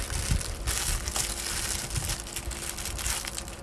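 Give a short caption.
Clear plastic bag being crinkled and handled, rustling in irregular bursts.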